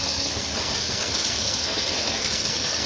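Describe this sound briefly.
LHB coaches of an express passenger train running past at speed.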